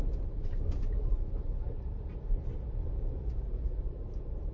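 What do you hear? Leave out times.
Inside the passenger cabin of a Neoplan Tourliner coach on the road: a steady low engine and road rumble.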